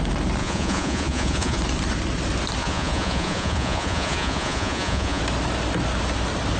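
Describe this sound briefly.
Steady rain pattering on a car, heard from inside it, over a low steady rumble. A few sharp knocks come through.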